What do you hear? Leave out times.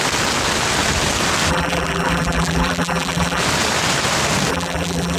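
Thunderstorm.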